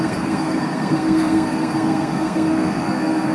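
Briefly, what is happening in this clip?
Airbus A310 airliner's jet engines and airflow heard inside the cabin over the wing while taxiing at low thrust: a steady rushing hum with a faint high whine. The main hum sags slightly in pitch, with no spool-up for take-off.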